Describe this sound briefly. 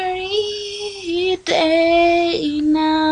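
A woman singing unaccompanied, holding a few long notes that step down in pitch.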